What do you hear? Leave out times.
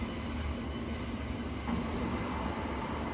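London Underground S7 stock train standing at the platform with a steady electrical hum and high whine.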